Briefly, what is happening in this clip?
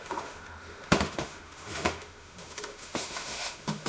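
Trading cards and packs being handled on a table: a scatter of short, sharp taps and clicks with faint rustling.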